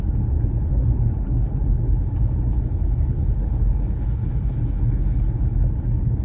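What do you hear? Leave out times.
Car driving on city roads: a steady low rumble of engine and road noise.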